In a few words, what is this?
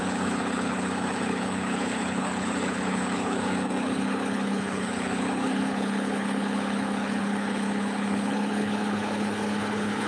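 diesel engine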